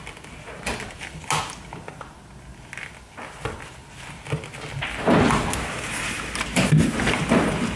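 Anker Soundcore Life Q35 ear pad's plastic clips being levered off the headphone housing with a dull table knife: scattered sharp clicks as the clips pop loose, with rubbing and scraping of knife and pad between them. The sharpest click comes about seven seconds in.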